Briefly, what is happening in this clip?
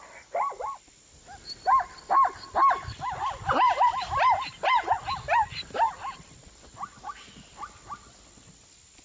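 Zebra calling.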